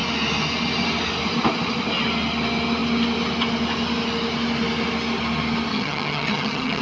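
Hyundai crawler excavator's diesel engine running steadily under load, with a steady hum, as its bucket digs into a soil pile; a single sharp knock about one and a half seconds in.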